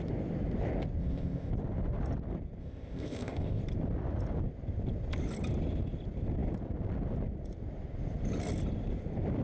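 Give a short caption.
Wind buffeting an action camera's microphone during an unpowered paramotor glide after an engine failure: a loud low rumble that swells and drops irregularly, with no engine note. A few faint clicks and rustles are scattered through it.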